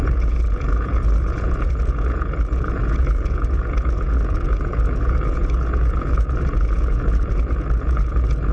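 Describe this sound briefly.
Steady low wind rumble buffeting the microphone of a GoPro Hero3 riding on a child's bicycle at race pace.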